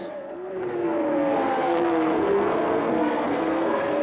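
A field of 1979 Formula One race cars at full throttle, several engine notes overlapping and rising and falling in pitch as the cars accelerate and change gear. The sound dips at first and swells about a second in.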